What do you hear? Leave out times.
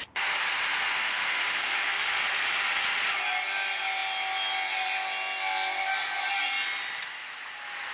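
Benchtop jointer-planer running and cutting a wooden board fed along its fence. The cutting noise comes in several stretches that start and stop abruptly.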